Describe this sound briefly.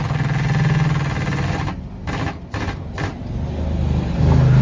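Air-over-hydraulic foot pump running with a steady mechanical chatter and hiss, driving a hydraulic ram that presses a car's subframe bushing.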